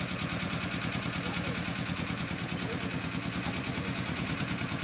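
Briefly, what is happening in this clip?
Motor boat's engine running steadily under way, a loud, even chugging that doesn't change in speed.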